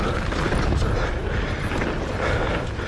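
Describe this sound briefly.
Mountain bike riding fast down a dirt trail: wind buffeting the microphone with a low rumble, over tyre noise and the clatter of the bike on rough ground.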